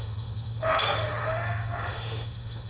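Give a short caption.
Eating sounds: a spoon and fork working rice noodles and water spinach in a bowl of soupy sauce.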